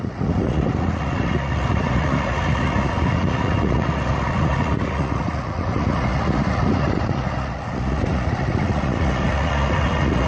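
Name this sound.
truck engine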